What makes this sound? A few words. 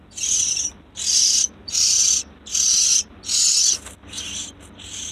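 bird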